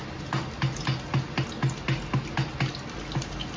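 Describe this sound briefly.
Coconut water dribbling and dripping from a cracked coconut into a plastic container in a steel sink.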